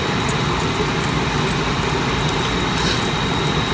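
Steady, faint background noise with a thin high tone running through it; no distinct sounds stand out.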